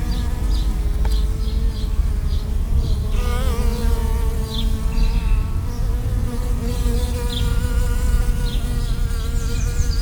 allotment, Beermannstr., Treptow, Berlin - bees at little pond
bees picking up drops of water at the little pond, train passing nearby
(SD702 DPA4060)
Deutschland, European Union, 12 May 2013